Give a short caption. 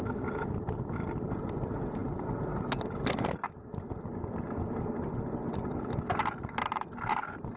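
Bicycle ride heard from a camera mounted on the bike: a steady rumble of tyres on the road and air over the microphone.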